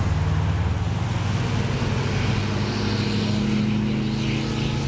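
Pickup trucks and cars passing on a multi-lane highway: a steady low engine drone over road noise, the drone shifting slightly in pitch as vehicles go by.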